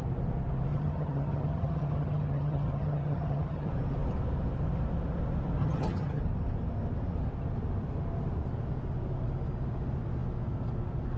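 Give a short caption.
Scania 144's V8 diesel engine heard from inside the cab while the truck cruises, a steady low drone over tyre and road noise.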